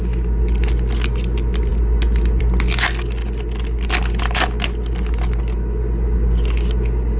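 Foil hockey card pack wrapper torn open and crinkled by hand: a dense run of sharp crackles and rips for about six seconds, then a short crinkle near the end.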